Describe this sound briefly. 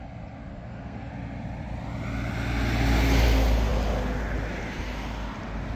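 Road traffic.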